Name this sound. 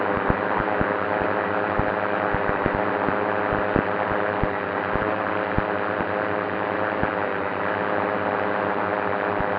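drone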